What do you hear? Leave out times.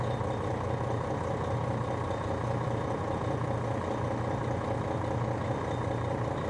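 The Detroit Diesel Series 60 inline-six diesel of a 2002 MCI D4000 coach, heard from on board.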